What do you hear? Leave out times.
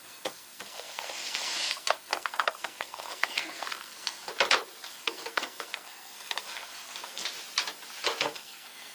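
Scattered clicks, knocks and rustling of small household objects being handled and set down on a shelf.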